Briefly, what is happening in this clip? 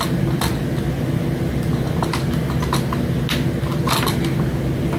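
Irregular small clicks and taps of a laptop's plastic case and circuit board being handled as the motherboard is worked loose from the chassis.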